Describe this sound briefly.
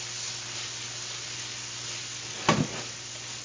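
Marinated pork shoulder slices with onion, carrot and garlic sizzling steadily in a frying pan, stirred with chopsticks.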